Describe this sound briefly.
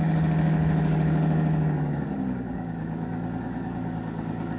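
Wabco Haulpak dump truck's supercharged 12V71 V12 two-stroke Detroit Diesel running under changing throttle.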